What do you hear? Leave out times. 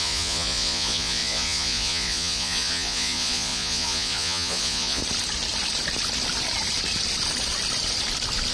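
Water falling from an Aquascape pond spillway into a garden pond, pouring steadily without a break.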